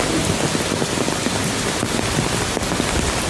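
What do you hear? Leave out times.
Steady rain falling: an even hiss dotted with many small, sharp drop ticks.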